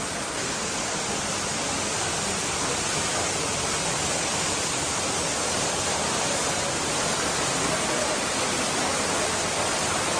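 Waterfall pouring into a narrow rock gorge: a loud, steady rush of water.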